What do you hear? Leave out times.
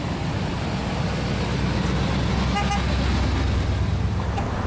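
Vehicles driving past: a full-size SUV goes by close with engine and tyre noise, swelling and fading.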